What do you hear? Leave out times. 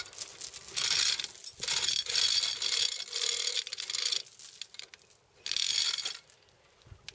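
Ratchet strap being tightened, its pawl clicking in several quick runs of strokes.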